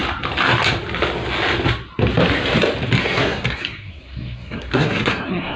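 Utility knife slicing through packing tape and cardboard along the seams of a cardboard box, with hands scraping and rubbing on the cardboard. It goes quieter briefly a little past the middle, then the cutting picks up again.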